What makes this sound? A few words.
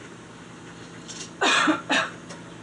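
cough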